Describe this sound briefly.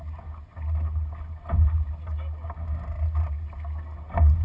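Wind buffeting the microphone of a camera on a Lightning sailing dinghy, over a steady rush of water along the hull, with scattered knocks and clicks from crew and rigging as the boat tacks.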